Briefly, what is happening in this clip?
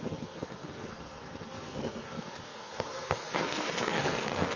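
Iron Man Fireworks '5 Minute Safari' ground fountain hissing as it sprays sparks.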